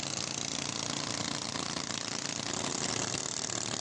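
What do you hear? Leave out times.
Single-cylinder diesel engines of several two-wheel walking tractors running hard as they churn through a flooded rice paddy, a steady loud engine drone.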